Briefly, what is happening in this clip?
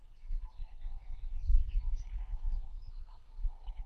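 Dry-bush ambience: many short bird chirps over a steady droning chorus of calling animals, under a low rumble of wind on the microphone.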